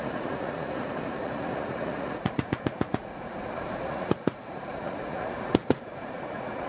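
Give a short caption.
Small-arms gunfire over the steady running of military vehicle engines.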